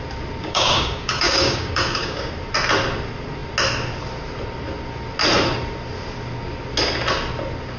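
Sharp metallic clicks of a wrench on a motorcycle frame bolt as it is worked loose, about nine single clinks at uneven spacing, roughly one a second.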